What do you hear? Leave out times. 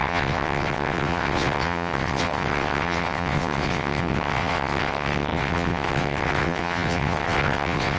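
Steady rush of wind on a body-worn microphone while a person runs, with footfalls and jostling knocks throughout.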